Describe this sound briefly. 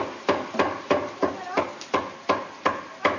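Kitchen handling noise with scattered light clicks.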